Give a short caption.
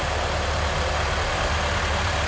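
Heavy diesel excavator engine idling with a steady low hum.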